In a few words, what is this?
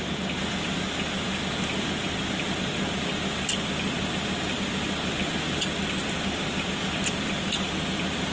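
eating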